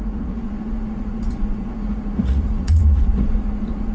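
A few quiet clicks from a computer mouse and keyboard, the loudest about three seconds in with a dull knock, over a steady low hum.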